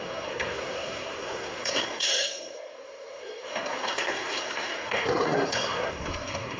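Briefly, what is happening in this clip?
Kitchen clatter: several sharp clinks and knocks of metal utensils and pans over the faint sizzle of a rice-flour flatbread cooking on a flat griddle.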